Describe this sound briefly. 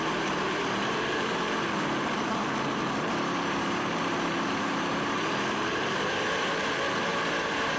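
Sense Hobby ESS-One engine sound simulator in an RC scale 4x4 playing a V8 engine sound. Its pitch climbs, holds and falls back several times with the throttle, over a steady hiss from the car running on the road.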